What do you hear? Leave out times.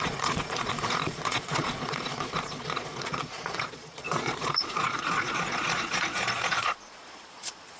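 Millers Falls No. 118 two-speed breast drill cranked by hand, its gears turning as the twist bit cuts into a block of wood. Scattered light clicks and knocks come first.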